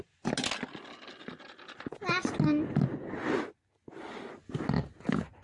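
A child's voice making a few short sounds that aren't clear words, mixed with several sharp knocks and taps in a small room.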